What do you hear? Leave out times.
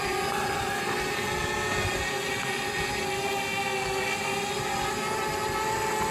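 Parrot Bebop 2 quadcopter propellers and motors hovering with a steady, high-pitched whine.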